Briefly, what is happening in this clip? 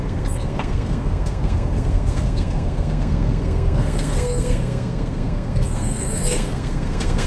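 The engine of a heavy bus-based motorhome running at low speed while it moves off, a steady low rumble.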